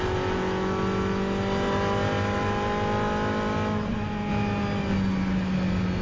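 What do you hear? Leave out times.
Ferrari 458 GT3's V8 heard from inside the cockpit under hard acceleration: the revs dip and rise in the low gears.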